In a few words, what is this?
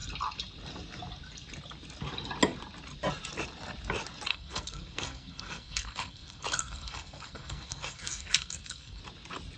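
running water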